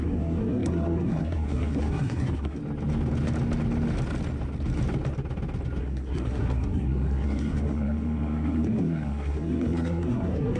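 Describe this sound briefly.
Jeep Wrangler JK's V6 engine driving hard on a dirt track, its pitch climbing and falling back several times as it revs and shifts.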